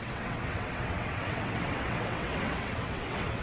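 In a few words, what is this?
ocean waves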